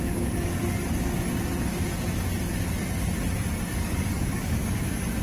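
Steady low rumble with a hiss from the work site while a stainless steel pipe is TIG welded, even throughout with no distinct strikes or knocks.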